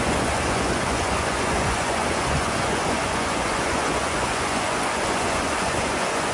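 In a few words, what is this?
stream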